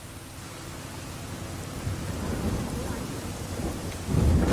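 Thunder rumbling, building from about a second in and loudest near the end, over the steady hiss of rain starting to fall.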